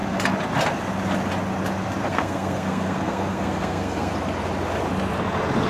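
Cat 320BL hydraulic excavator's diesel engine running steadily while it digs, with a few sharp metallic clanks and knocks from the bucket working the dirt and rock, the loudest about half a second in.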